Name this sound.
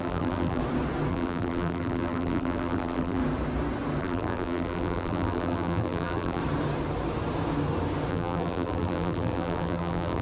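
spray booth fan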